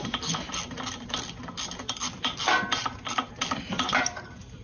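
Hand ratchet clicking in quick, irregular strokes while loosening an intake manifold nut on a VW Beetle 1600cc dual-port engine, with a couple of louder clacks before it stops about four seconds in.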